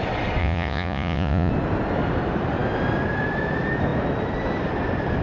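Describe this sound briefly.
Sodi RTX electric kart's motor whining, its pitch rising and falling with speed, over a steady rumble of tyres and chassis on the track surface, heard onboard.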